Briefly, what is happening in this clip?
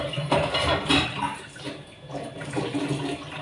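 Kitchen tap running into a stainless steel sink while dishes are washed by hand, with a few sharp clinks of crockery.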